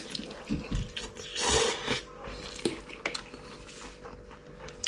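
A person slurping instant ramen noodles off a fork in a few short hissing pulls during the first two seconds, then chewing, with small wet clicks.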